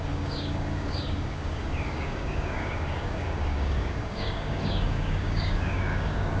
Klagenfurt am Wörthersee, Österreich - Backyard, Garden Sounds
saturday morning, cars, gardening noises, urban suburb, family home